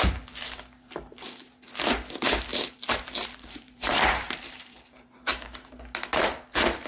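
Kitchen knife cutting through a raw green cabbage on a cutting board: a series of crisp crunching cracks as the blade splits the dense leaves, the head splitting with a pop like a ripe watermelon.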